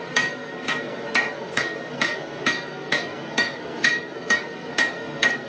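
Hand hammer striking a metal bar in a steady rhythm, about two blows a second, each blow with a short bright ring.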